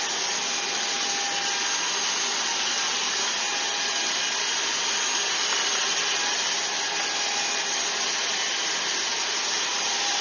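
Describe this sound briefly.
Electric hair clippers running steadily with a constant motor whine, shaving a head.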